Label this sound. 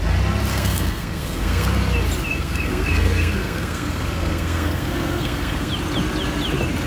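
car engine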